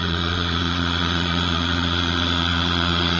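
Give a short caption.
Kubota M6040SU tractor's diesel engine running steadily under load while its rotavator tills wet mud.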